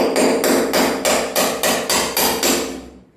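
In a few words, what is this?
angle grinder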